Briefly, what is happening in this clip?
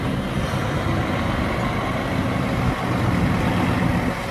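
Scania truck's diesel engine running steadily as the truck rolls slowly past, a low even rumble.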